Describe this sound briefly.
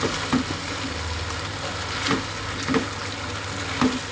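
Chicken feet and gizzard-liver sizzling in sauce in a stone-coated non-stick wok as a spatula stirs them.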